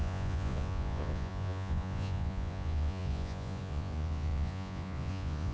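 Car engine idling while the car is stopped, a steady low rumble.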